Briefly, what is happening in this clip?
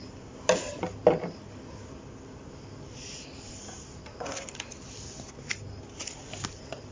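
Clear plastic blister packaging of a boxed action figure being handled, giving sharp plastic clicks and crackles.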